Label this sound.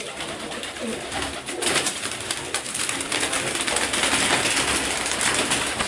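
pigeon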